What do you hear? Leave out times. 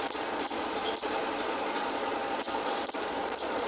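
Typing on a smartphone's on-screen keyboard: about ten short, light, high clicks at an uneven pace.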